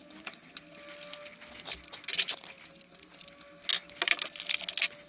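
Small brass gas-regulator fittings being handled, clinking and rattling against each other in irregular bursts of light metallic clicks, loudest twice, about halfway and about two-thirds of the way through.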